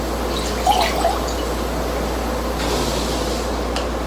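Thick vegetable juice poured from a bottle into a glass measuring cup, a faint pour with a couple of small glugs about a second in.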